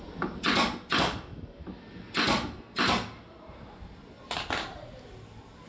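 Pneumatic nail gun firing nails into wooden boards: four sharp shots in two pairs, then two fainter ones in quick succession about four and a half seconds in.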